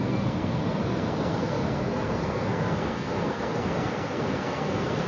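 Wind buffeting the microphone in a steady low rumble, over the rush of rough ocean surf breaking on the beach.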